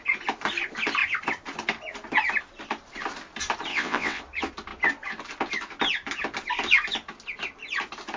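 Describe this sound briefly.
Silver Sebright bantam hens and rooster clucking in a continuous chatter of short, overlapping calls.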